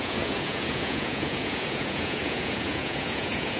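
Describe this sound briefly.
Small mountain waterfall and stream rushing steadily: a constant, even hiss of falling and flowing water.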